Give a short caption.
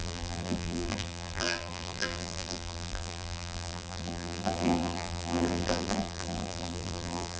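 Battered fruit fritters deep-frying in hot oil in a wok, a steady bubbling sizzle.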